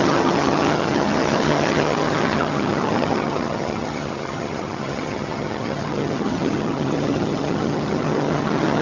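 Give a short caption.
Ocean surf.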